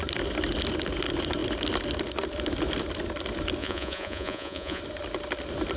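Raindrops striking the camera on a moving motorcycle in quick, irregular clicks over a steady rush of wind and road noise, with the motorcycle running steadily at highway speed.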